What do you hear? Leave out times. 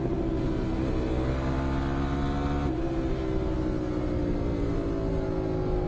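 Sport quad bike's engine accelerating hard through the gears.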